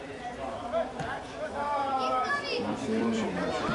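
Voices on a football pitch: children calling and shouting over adults talking, with several voices overlapping.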